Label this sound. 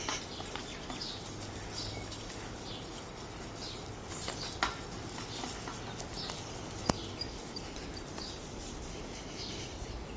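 bird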